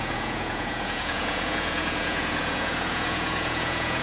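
An engine running steadily at idle: a low, even drone that does not change.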